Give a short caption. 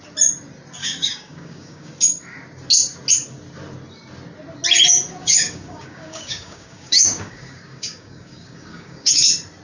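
Cockatiels and lovebirds calling.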